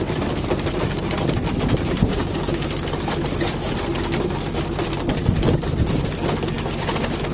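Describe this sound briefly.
Steady running noise of a fishing boat at sea: the engine drone mixed with sea water rushing along the hull.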